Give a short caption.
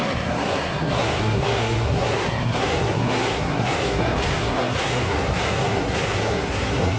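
Freight train's autorack cars rolling past close by: a steady rumble of steel wheels on rail, with a regular clacking as the wheel trucks pass.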